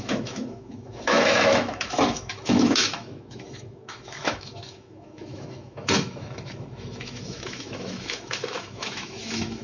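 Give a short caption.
Handling sounds of an LCD monitor's power supply board being lifted out of its sheet-metal chassis: scattered clicks and knocks.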